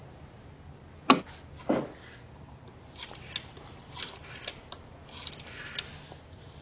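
An old black desk telephone: two sharp knocks as the handset is picked up, then runs of small clicks from its rotary dial as a number is dialled, between about three and six seconds in.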